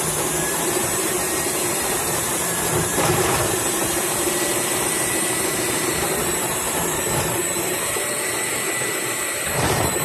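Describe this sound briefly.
KitchenAid stand mixer driving its food processor attachment, dicing potatoes.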